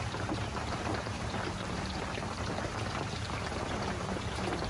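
Hot oil sizzling steadily in a pan over a wood fire, a dense, even crackle.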